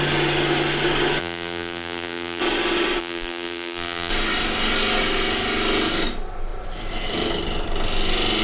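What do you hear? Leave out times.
Wood lathe spinning a movingui bowl blank while a gouge cuts into it, making a steady, rough, rasping hiss of shavings being peeled off over the hum of the lathe.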